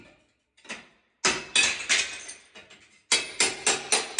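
Claw hammer striking the end of a crowbar wedged behind old ceramic wall tile, sharp metal-on-metal blows that each ring briefly, prying the tile off the wall. A few blows come about one and a half seconds in, then a quick run of about four a second near the end.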